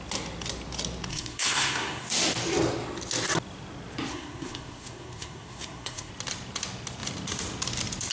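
Screwdriver clicking and scraping as screws are backed out of a plastic laser-printer fuser unit, mixed with knocks and rubbing of the plastic housing being handled. Louder scraping bursts come about one to three seconds in and again near the end.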